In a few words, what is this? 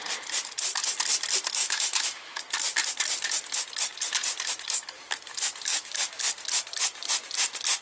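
spray bottle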